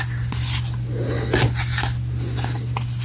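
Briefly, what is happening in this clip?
1987 Fleer baseball cards being thumbed through by hand: faint sliding and rustling of card stock.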